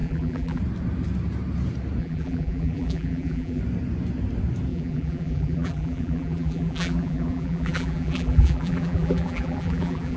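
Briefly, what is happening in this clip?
Heat gun running steadily with an even fan-and-heater hum, used to soften window film so it can be pressed down between the dots of the glass's dot-matrix border.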